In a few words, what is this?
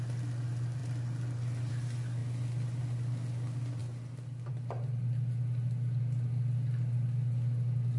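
frying fish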